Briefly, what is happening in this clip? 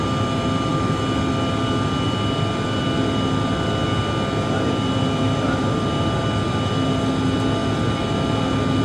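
Cabin noise of a Bombardier CRJ700 airliner climbing after takeoff: the steady rush of air and whine of its two rear-mounted GE CF34 turbofans.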